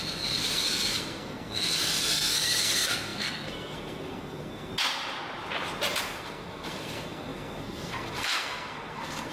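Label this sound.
power drill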